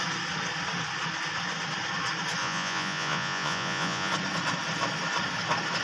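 Drill press running steadily, its twist drill cutting a hole into a thick steel plate: a constant motor hum with the noise of the bit cutting.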